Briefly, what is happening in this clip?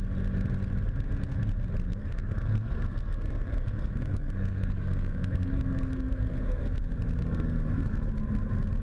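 Toyota 86's 2.0-litre flat-four engine heard from inside the cabin under hard driving, its note climbing and falling again and again through the gears, over a heavy steady rumble of road and tyre noise.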